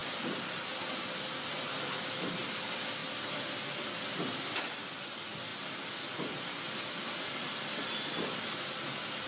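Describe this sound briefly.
Plastic fork packing machine running: a steady mechanical clatter over a constant hum, with scattered knocks.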